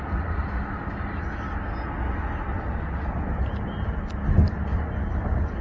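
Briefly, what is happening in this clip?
Steady road and engine rumble heard from inside a car driving at highway speed.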